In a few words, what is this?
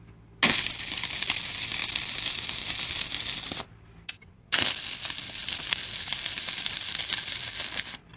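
welding arc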